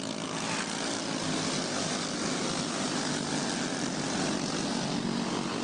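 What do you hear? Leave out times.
A pack of dirt-track racing karts with stock Briggs & Stratton Animal single-cylinder four-stroke engines running at race speed. Their overlapping engine notes rise and fall in pitch as the karts pass.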